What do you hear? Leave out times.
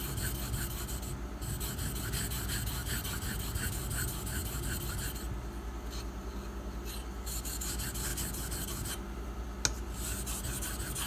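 A 154CM steel knife blade scraping back and forth on a 2000-grit Nubatama Ume whetstone: a steady rasping grind made of many quick strokes, with a few short pauses and a couple of sharp clicks. The blade is being ground to take out a chip left in the edge.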